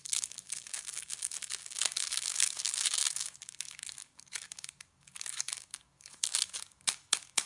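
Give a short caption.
Crinkling and tearing of packaging as the seal strip is peeled from a plastic surprise egg, with scattered sharp plastic clicks.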